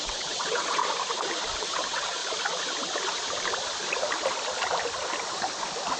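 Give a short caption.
Flowing river water babbling steadily, with small splashes and trickles scattered through it.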